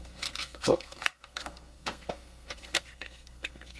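Handling of a plastic DVD case and its paper guide insert: scattered light clicks and rustles as the booklet is taken out, with a short exclamation of 'oh' about a second in.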